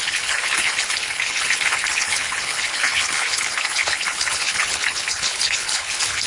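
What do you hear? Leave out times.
Whole pompano pan-frying in shallow oil: the oil sizzles steadily around the fish with many fine crackling pops.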